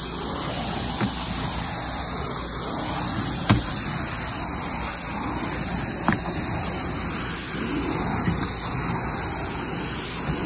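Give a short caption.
Carpet-cleaning machine running steadily with a constant rushing noise, broken by a few sharp knocks.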